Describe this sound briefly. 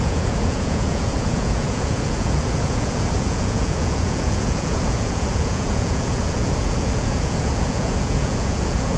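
Steady rush of a waterfall.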